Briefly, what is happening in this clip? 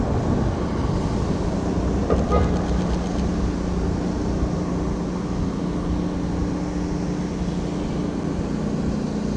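Steady low rumble of city traffic, with a droning engine hum.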